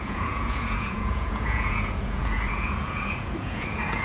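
Frogs croaking in a steady chorus, the calls repeating about every half second to second over a low rumble.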